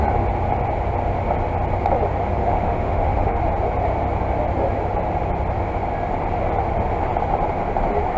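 Ride noise inside the upper deck of a Volvo Super Olympian 12 m double-decker bus on the move: a steady rumble of engine and road with body rattles. A few sharp clicks come through, one about one and a half seconds in and another near the end.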